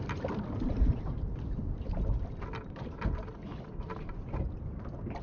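Spinning fishing reel being wound in, a run of small irregular clicks, while a hooked fish pulls on the bent rod. Under it, a steady low rumble of water against the small boat's hull and wind.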